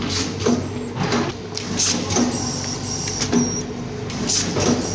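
Automatic sheet-mask folding and bagging machine running, with a steady hum and short hisses from its pneumatic valves and cylinders repeating every half second to a second.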